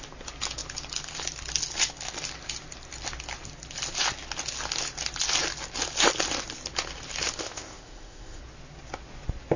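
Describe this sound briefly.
A box of 2023 Score football cards being torn open and its wrapped card packs handled, ending with a pack being torn open: continuous crinkling of pack wrappers and tearing, with scattered sharp clicks and rustles.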